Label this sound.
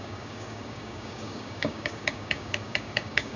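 metal pick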